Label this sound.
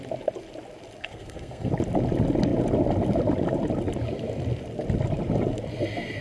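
scuba bubbles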